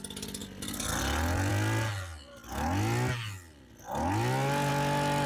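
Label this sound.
brush cutter engine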